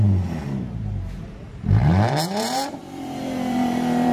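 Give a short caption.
Mercedes-Benz sedan with an aftermarket racing exhaust being revved from the tailpipe again and again.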